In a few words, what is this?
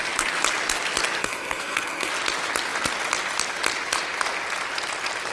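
crowd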